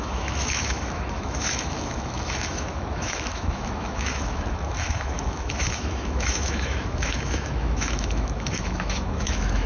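Footsteps crunching on wood-chip mulch at a steady walking pace, about three steps every two seconds, over a steady low rumble.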